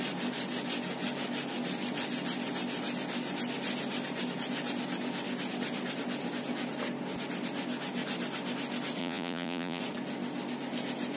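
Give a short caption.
Oil pastel rubbed quickly back and forth across paper in steady, scratchy shading strokes, over a steady low hum.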